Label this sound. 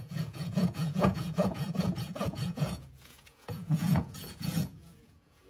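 hoof rasp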